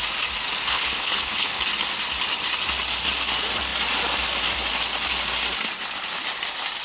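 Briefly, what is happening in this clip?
Shopping cart rolling along a gravel road, a steady noise of wheels on stones throughout.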